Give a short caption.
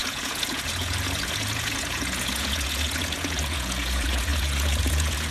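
Small stream trickling and splashing over rocks as a dog wades in it to pull out a stick.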